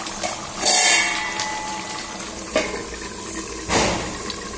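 A stainless-steel lid is set down on an aluminium kadai of simmering chicken gravy about a second in, a sharp clang with a brief metallic ring, over the low bubbling of the gravy.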